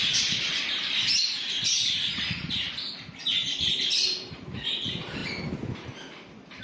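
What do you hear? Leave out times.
A flock of budgerigars chattering and squawking without a break in a dense, high twittering.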